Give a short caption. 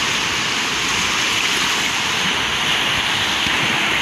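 Steady rush of the Cumbaza River in flood, fast, muddy water running high after hours of heavy rain.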